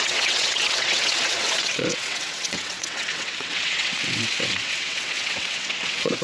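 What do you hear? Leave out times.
Whole fish deep-frying in hot oil in a wok, a loud, steady sizzle.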